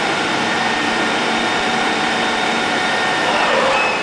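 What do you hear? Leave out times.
Steady whine and hiss of running machinery: several high tones held over a rushing noise.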